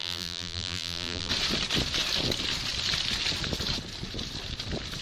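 Bicycle rattling and jolting over a rough dirt trail, a dense run of knocks and clicks, with wind rushing over the phone's microphone.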